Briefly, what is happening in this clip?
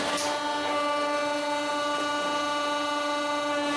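Hydraulic press's pump motor switching on abruptly and running with a steady, even hum while the press builds pressure on the plates.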